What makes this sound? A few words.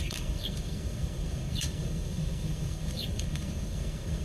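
bird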